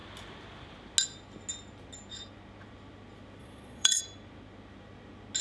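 Steel clinking on a steel anvil as the hammer and the freshly forged nutcracker are set down and handled on it: a string of sharp, ringing clinks, the loudest about one and three and a half seconds in.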